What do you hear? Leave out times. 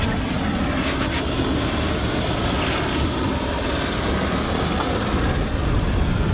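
Strong wind buffeting the microphone in a steady, loud low rumble.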